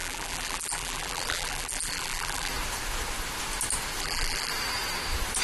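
Computer mouse clicks: three quick pairs of sharp clicks, about a second apart and then two seconds apart.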